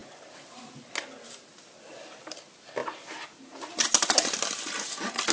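Handling sounds of a paper propeller being fitted onto the shaft of a small DC motor: a few faint clicks, then a burst of rapid rattling clicks of paper and plastic lasting about two seconds near the end.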